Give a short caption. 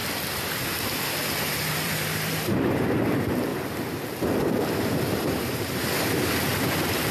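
Heavy rain pouring steadily on a street.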